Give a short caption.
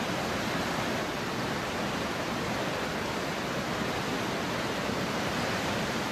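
Waterfall: a loud, steady roar of falling water that holds even throughout.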